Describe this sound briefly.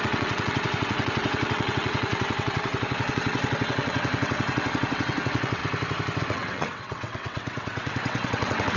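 David Bradley walk-behind tractor's small air-cooled engine running steadily with a fast, even firing beat.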